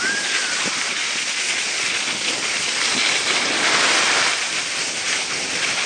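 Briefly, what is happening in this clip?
Skis sliding over packed snow, a steady hiss mixed with wind on the microphone.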